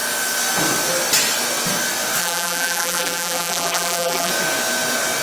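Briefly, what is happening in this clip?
Steady hiss and whir of the running machinery and air supply of a robotic book-binding cell, with a steady hum under it. A few sharp clicks sound at intervals.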